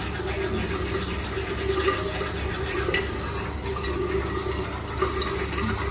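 Bathroom tap running a thin steady stream of water into a ceramic washbasin.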